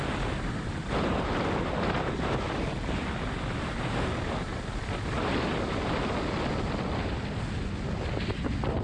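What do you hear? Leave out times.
Wind rushing over the microphone, with the rumble of engine and road noise, while riding in the open back of a moving pickup-truck taxi.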